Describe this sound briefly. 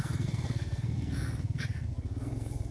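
Royal Enfield Himalayan's single-cylinder engine running steadily as the motorcycle rides slowly up a dirt track, its note shifting slightly now and then.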